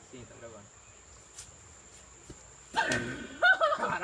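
Young men's voices: faint talk in the first second, then loud talking and laughing break out about three seconds in, over a steady high insect buzz.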